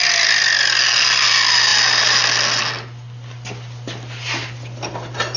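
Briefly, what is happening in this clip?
Electric angle grinder running with a steady whine while grinding a steel lawnmower blade held in a vise.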